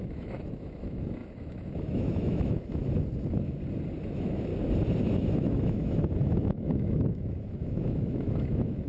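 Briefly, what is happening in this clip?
Wind buffeting the microphone of a camera on a downhill skier: a loud low rumble that rises and falls.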